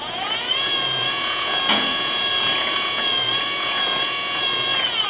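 Small DC windshield-wiper motor driving a metal lathe's lead-screw power feed, its whine rising in pitch as the speed is turned up, holding steady, then falling near the end as it is turned back down. A single click about two seconds in.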